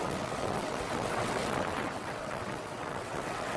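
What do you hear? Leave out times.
Wind rushing over the microphone on the open deck of a cruise ship under way, a steady rushing noise.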